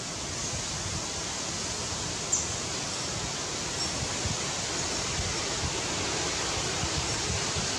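Wind blowing across the microphone outdoors: a steady hiss with an uneven low rumble.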